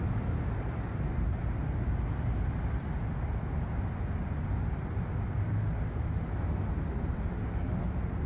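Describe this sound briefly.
Train running past on the curve: a steady rumble of wheels on the rails.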